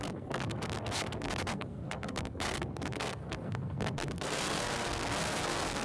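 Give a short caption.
Jet blast from a McDonnell Douglas MD-80's Pratt & Whitney JT8D engines at takeoff thrust, heard from behind the aircraft: a loud roar mixed with heavy wind buffeting on the microphone.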